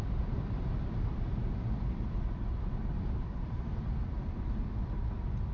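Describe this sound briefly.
Car cruising on the autobahn: a steady, deep rumble of road and tyre noise with engine sound, unchanging throughout.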